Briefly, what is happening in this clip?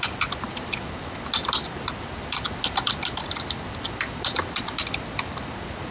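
Computer keyboard typing.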